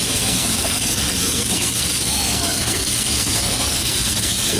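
Sausages sizzling as they fry in a pan: a steady hiss.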